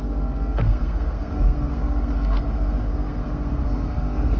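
Small fishing boat's engine running at idle: a steady low rumble with an even hum, and a few faint clicks over it.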